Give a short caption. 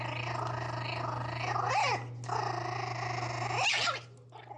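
Miniature pinscher puppy growling at its food bowl, broken by three sharp barks.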